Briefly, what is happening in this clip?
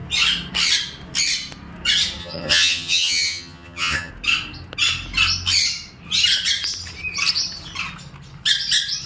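Pacific parrotlets chirping.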